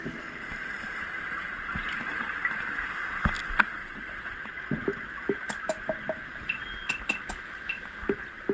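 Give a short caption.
Underwater sound heard through a dive camera's housing.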